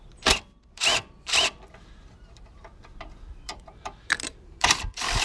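Cordless power gun on a long extension bar, run in several short bursts to undo the bolts of a lawnmower engine's pull-cord starter cover.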